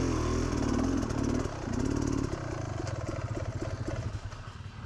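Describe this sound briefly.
Off-road dirt bike engine revving up and down as it is ridden, its pitch rising and falling again and again with repeated throttle blips.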